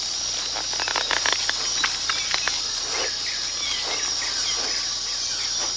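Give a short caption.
Rainforest ambience.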